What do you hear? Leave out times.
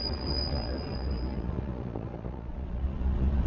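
DSB IC3 (Litra MF) diesel multiple unit running through the station with a deep diesel rumble.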